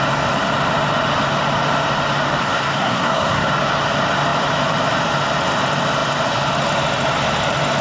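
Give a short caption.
Giant-scale AH-64 Apache model helicopter's turbine engine running on the ground with its rotors turning.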